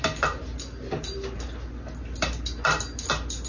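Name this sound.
ladle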